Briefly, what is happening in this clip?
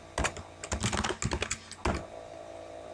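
Typing on a computer keyboard: runs of quick key clicks with short pauses between them as a line of code is typed.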